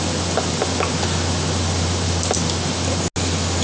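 A few faint, scattered computer clicks at the desk over a steady low electrical hum.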